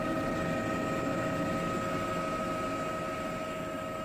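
Steady helicopter cabin drone with a constant high whine, slowly fading.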